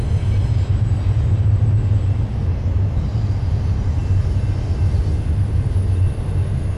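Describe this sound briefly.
Intermodal freight train rolling past with a steady low rumble, its wheels giving off thin high-pitched squeals that come and go several times, the flange squeal of wheels on a curve.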